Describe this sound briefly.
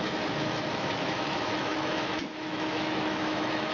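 Pet food processing machinery running: a steady mechanical whir with a constant hum.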